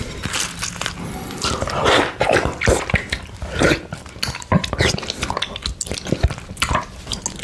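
Close-miked licking and slurping of orange juice from a glass plate: an irregular run of wet mouth clicks and smacks.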